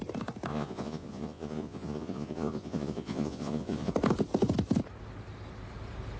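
Galloping horse hoofbeats, a fast run of clops growing louder, cut off abruptly about five seconds in; a steady low rumble follows.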